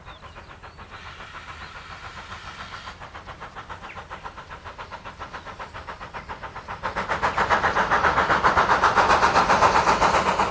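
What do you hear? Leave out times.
GWR Manor class 4-6-0 steam locomotive approaching, its sound slowly growing.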